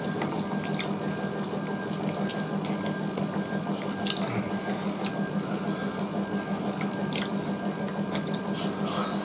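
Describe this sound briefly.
Wet, squelchy sounds of hands mixing rice with curry on steel plates, and chewing, with occasional faint clicks, over a steady low hum.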